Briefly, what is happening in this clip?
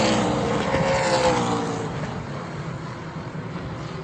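Super late model stock cars' V8 engines racing past at full throttle, several engines rising and falling in pitch.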